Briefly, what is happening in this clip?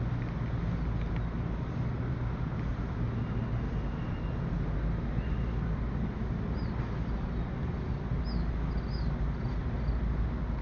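Steady low rumble of city traffic heard from high above a city, without a break.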